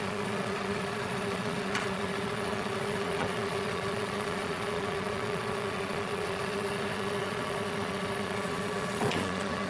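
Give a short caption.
Scania R730's V8 diesel running steadily while the Hiab XS 211 HiPro loader crane's hydraulics work to fold the boom, a steady hum. A few sharp clicks and knocks come from the crane.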